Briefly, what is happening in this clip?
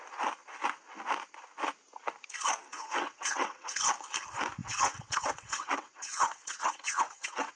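Close-miked crunching and chewing of slushy shaved ice coated in matcha powder, taken in big bites: a steady run of crisp, wet crunches.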